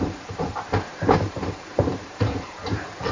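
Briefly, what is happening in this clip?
A block of cheese being grated by hand.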